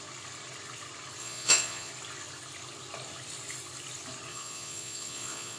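Rice turon (sugar-coated glutinous-rice spring rolls) deep-frying in a pot of oil, a steady sizzle as they are stirred. One sharp knock about one and a half seconds in.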